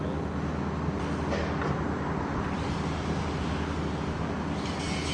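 An engine running steadily with a low, even hum. A loud hiss comes in about four and a half seconds in and carries on.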